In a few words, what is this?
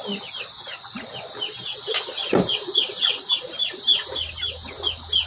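bird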